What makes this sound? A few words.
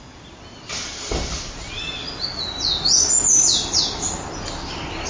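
bird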